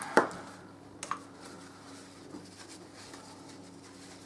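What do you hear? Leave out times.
Small metal airbrush parts being handled during cleaning.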